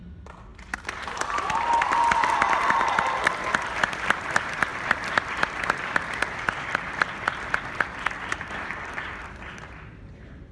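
Audience applause at the end of a wind orchestra's performance: the band's last chord ends right at the start, and clapping swells about half a second in, with one close clapper's sharp claps about three a second standing out, then dies away near the end.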